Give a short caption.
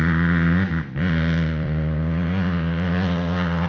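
Dirt bike engine revving hard as the bike rides off and climbs a steep hill, its pitch rising and falling with the throttle.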